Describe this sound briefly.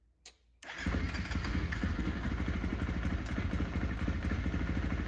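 2018 KTM XC-F 350's single-cylinder four-stroke engine, on its first start after a new fuel pump filter was fitted.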